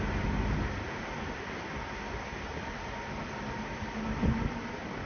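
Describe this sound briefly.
Wind buffeting the microphone in gusts over the steady rumble of the docking ferry MV Saaremaa 1's machinery, with a faint steady whine.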